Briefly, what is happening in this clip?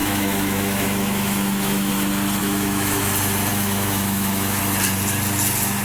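Gasoline walk-behind lawn mower engine running steadily at cutting speed as the unmanned, self-propelled mower cuts grass in a circle around a tether stake. The engine note holds one pitch while the sound swells and fades slightly as the mower circles nearer and farther.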